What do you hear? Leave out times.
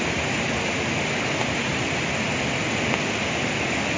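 Typhoon floodwater of a swollen creek rushing over rocks in a steady, even roar of moving water.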